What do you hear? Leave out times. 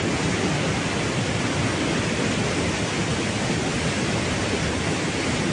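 Waterfall rushing, a loud steady wash of noise.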